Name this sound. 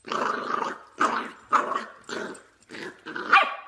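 dog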